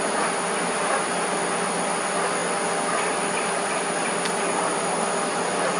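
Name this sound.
insects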